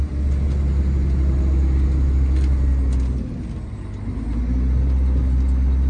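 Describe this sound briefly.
PistenBully 600 Park snow groomer's diesel engine heard from inside the cab, running steadily under load while the front blade pushes snow.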